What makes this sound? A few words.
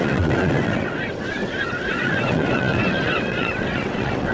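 bird flock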